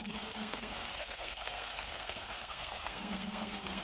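Battered onion rings deep-frying in hot oil: a steady, faint sizzle of bubbling oil.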